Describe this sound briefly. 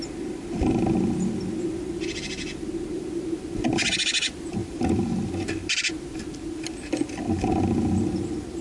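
Three short, harsh rattling bird calls over a steady low hum.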